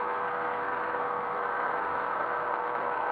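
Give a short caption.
Ultralight aircraft engine and propeller droning steadily in cruising flight, heard from on board: an even, unchanging note over a constant rush of noise.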